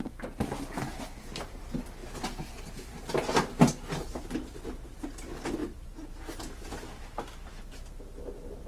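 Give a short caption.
Cardboard trading-card boxes being pulled out of a shipping case and set down by hand.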